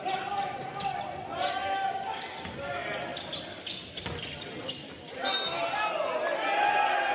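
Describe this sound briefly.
Live game sound from an indoor basketball court: a basketball bouncing on the hardwood floor in repeated sharp knocks, with players' and bench voices calling out, all echoing in a large sports hall.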